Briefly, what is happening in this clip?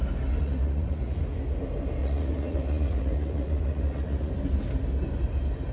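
Freight train rolling past at a level crossing, its hopper cars, boxcars and tank cars making a steady low rumble, heard from inside a car's cabin.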